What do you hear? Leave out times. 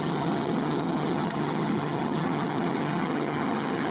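Ocean surf breaking and washing up a sandy beach, a continuous rush of water noise that swells and eases slowly.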